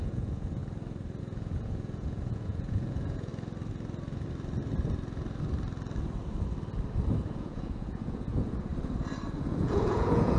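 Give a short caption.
Go-kart's 3.5 hp Briggs & Stratton flathead single-cylinder engine running under way, its pitch rising and falling with the throttle.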